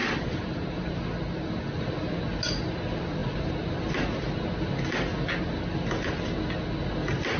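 Kitchen knife knocking against a plastic cutting board while chopping an onion: about six sharp, separate chops at an unhurried, uneven pace, over a low steady hum.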